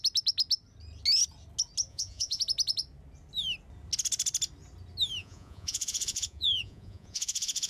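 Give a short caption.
Crimson sunbird (kolibri konin) singing vigorously.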